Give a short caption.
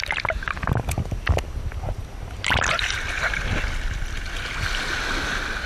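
Shallow seawater splashing and sloshing around a GoPro at the waterline.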